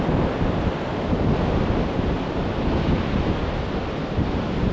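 Surf breaking and washing on a beach, mixed with wind buffeting the microphone in a loud, uneven rumble.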